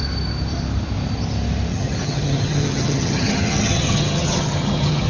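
Small motorcycle's engine running as it rides along the street, getting louder about two and a half seconds in.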